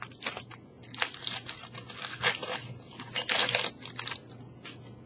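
Foil wrapper of a Pokémon trading-card booster pack crinkling and tearing open in an irregular run of crackles, loudest about three and a half seconds in.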